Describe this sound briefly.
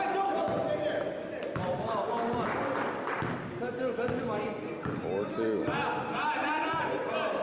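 A basketball being dribbled on a gym floor, repeated bounces under people's voices calling out in the gym.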